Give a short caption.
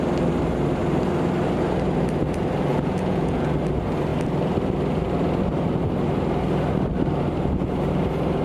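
Motor cruiser's engine running steadily at cruising speed, a constant drone, with wind buffeting the microphone.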